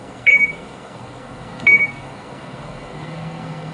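RadioLink RC8X transmitter giving two short, high key-confirmation beeps, about a second and a half apart, as its touchscreen is tapped to open a menu.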